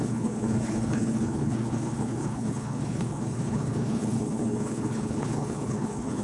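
A steady low mechanical hum, even throughout, with a few faint ticks.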